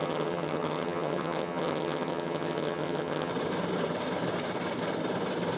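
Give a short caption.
Steady, loud rumble and rush of running noise, heard from a vehicle travelling at speed alongside a New Zealand Railways Ja-class steam locomotive. The locomotive working under steam is mixed in, with no distinct beat.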